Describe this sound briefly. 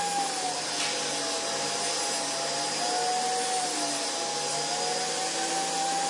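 Benchtop table saw ripping larch boards: the motor's high whine dips in pitch each time the blade bites into the cut.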